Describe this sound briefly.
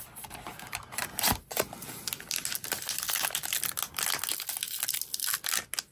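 Trading card pack wrapper being torn open and crinkled.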